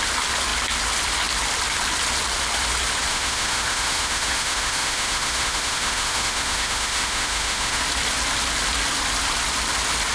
Soundscapes > Nature
A recording of water in a pond passing through a large drain. Tascam. Stereo.